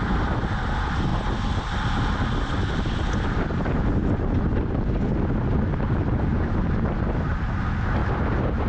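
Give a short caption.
Heavy wind noise on the microphone of a camera on a racing bicycle moving at speed.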